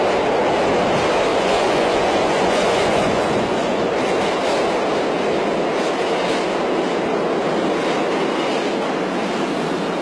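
New York subway train pulling into the station along the platform: a loud, steady rumble of the cars running over the rails, easing off slightly near the end.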